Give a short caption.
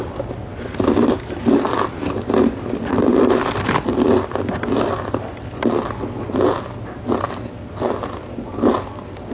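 Chewing and crunching of a crunchy whole-grain cereal bar.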